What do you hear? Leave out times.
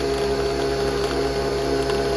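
Capsule coffee machine brewing coffee into a glass mug: a steady motor hum with a fast, even throbbing underneath.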